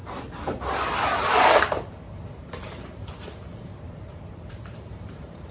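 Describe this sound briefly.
Wallpaper seam roller rubbing along a freshly double-cut grasscloth seam in three short passes, with a couple of light knocks before it and a steady low hum underneath.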